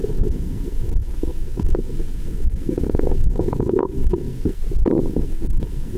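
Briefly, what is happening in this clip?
Stomach and intestines gurgling and rumbling, heard through a stethoscope on the belly.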